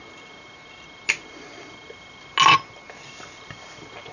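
Two short sharp clicks about a second apart in a quiet room, the second louder: small handling sounds at a fly-tying vise as a silver oval wire rib is tied in.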